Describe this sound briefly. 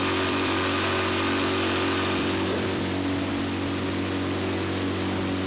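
Boat outboard motor running steadily, a constant low drone with a steady hiss above it.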